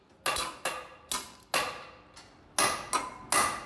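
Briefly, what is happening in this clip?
Repeated hammer blows on steel tools set against a 4BD1 diesel cylinder head.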